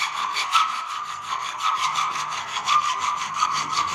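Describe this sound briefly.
Hand hacksaw cutting through the last few millimetres of a mild-steel flat clamped in a bench vice, with continuous rasping strokes over a steady high ring. It is the finishing stage of the cut, just before the piece is severed.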